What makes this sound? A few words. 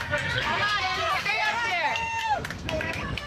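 crowd cheering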